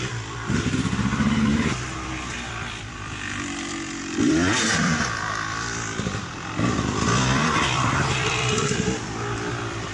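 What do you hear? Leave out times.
Honda CR250 two-stroke dirt bike riding laps, the engine's pitch repeatedly climbing and falling as the throttle is opened and closed, with several loud revving bursts.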